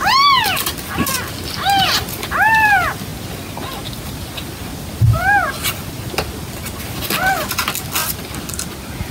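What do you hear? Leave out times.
Newborn kittens, about 40 hours old, mewing.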